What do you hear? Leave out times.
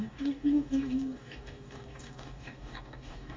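Cutlery clinking against plates and dishes in two short clusters of sharp clinks, one ringing briefly.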